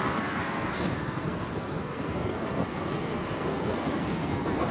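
Steady wind noise rushing over the microphone while riding a bicycle, with a brief faint high chirp about a second in.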